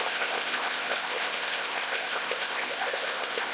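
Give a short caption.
River water rushing over a wide, low waterfall, a steady even hiss without change.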